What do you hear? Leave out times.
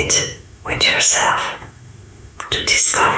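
A woman whispering softly in short phrases.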